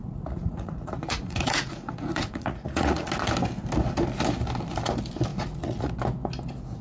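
Stiff clear plastic clamshell packaging crackling and clicking irregularly as it is handled and the steering wheel lock is lifted out of it.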